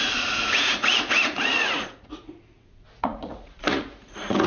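Cordless drill boring into the base of a mule deer antler fitted to a foam mannequin. The motor's whine dips and rises in pitch as the bit bites, runs for about two seconds, then stops. A few short knocks and handling sounds follow.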